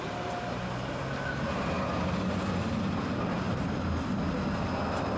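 Low-floor city tram approaching along the track, its low running hum growing steadily louder, with street traffic in the background.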